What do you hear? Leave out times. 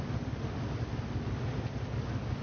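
Deep, steady low rumble of a large container ship passing close by under way.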